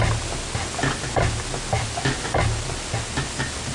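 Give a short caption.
Schacht spinning wheel being treadled with its flyer and bobbin turning.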